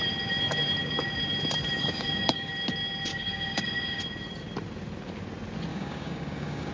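A bell ringing with a steady, pitched ring for about five seconds, then stopping abruptly: the bell that calls the prisoners back inside.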